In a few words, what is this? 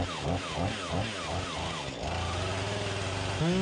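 chainsaw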